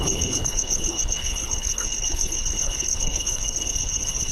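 Night insects chirping: a rapid high pulsing, about seven pulses a second, over a steady high trill, with a low rumble beneath.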